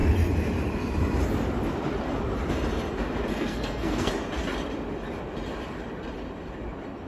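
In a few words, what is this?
train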